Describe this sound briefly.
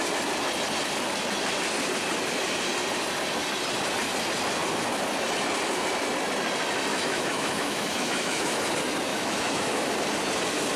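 Freight cars of a passing mixed freight train, gondolas, boxcars and tank cars, rolling by at close range: a steady noise of steel wheels running on the rails.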